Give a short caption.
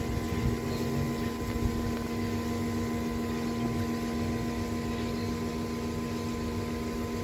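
Steady mechanical hum made of several held tones.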